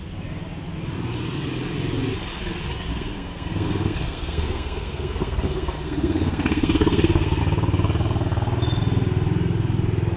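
City street traffic with a motor vehicle's engine rumbling close by. It grows louder, is loudest in the second half, then drops away abruptly at the very end.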